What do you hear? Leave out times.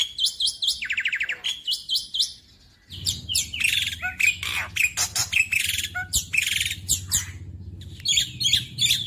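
Black-winged myna (jalak putih) singing in bursts of fast, rapidly repeated notes and harsh chattering phrases.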